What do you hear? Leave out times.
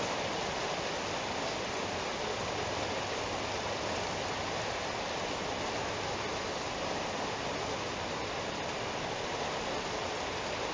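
Steady rain falling, an even hiss of water that keeps up without a break.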